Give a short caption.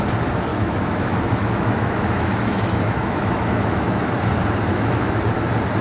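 Steady road and wind noise inside the cab of a Ford van-based RV driving at highway speed, with a low drone underneath. The fiberglass cab-over cap overhead has been stripped of its cabinet and insulation, and it sounds like there's an open window up there.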